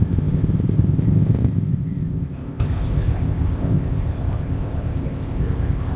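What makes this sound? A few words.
motorcycle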